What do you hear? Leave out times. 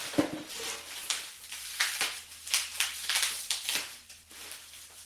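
Plastic bubble wrap crinkling and rustling in irregular bursts as it is cut with a knife and pulled off a set of steel exhaust headers, with occasional light clinks of the metal header tubes.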